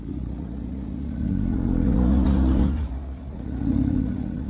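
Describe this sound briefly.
Motorcycle engine running while riding.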